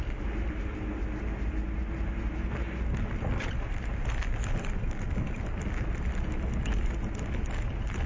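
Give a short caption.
Car cabin noise picked up by a dashcam: engine and tyres running slowly through shallow muddy floodwater, a steady low rumble.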